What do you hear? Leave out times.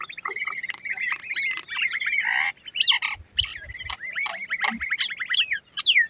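Shrike nestlings begging in the nest.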